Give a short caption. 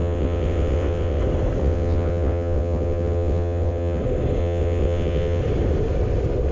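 Wind buffeting the microphone of a bicycle-mounted action camera riding on a wet road in the rain. Under it runs a steady whine that wavers slightly in pitch, and there are a few brief knocks.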